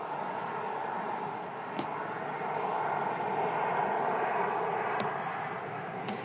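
Steady outdoor background noise that swells in the middle and eases off again, with a few faint small clicks.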